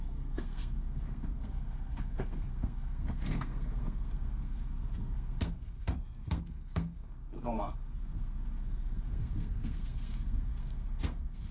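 A boat's steering wheel being knocked onto its shaft with a cloth-padded tool: a series of sharp knocks, with four in quick succession about five to seven seconds in and single ones near the end. A steady low hum runs underneath.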